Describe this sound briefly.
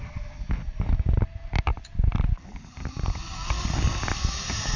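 Zipline ride: clanks and knocks from the harness and trolley at the launch.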